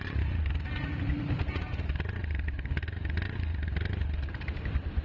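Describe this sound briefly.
Honda CG 125's single-cylinder four-stroke engine running, heard close at the silencer outlet. Its exhaust note is poor, which the mechanic puts down to heavy carbon build-up inside the uncleaned silencer.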